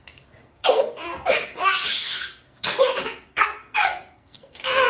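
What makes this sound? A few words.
baby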